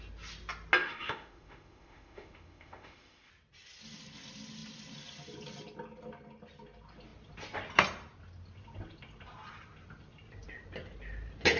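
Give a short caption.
Kitchen prep.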